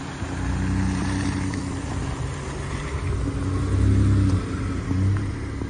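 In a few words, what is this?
truck engine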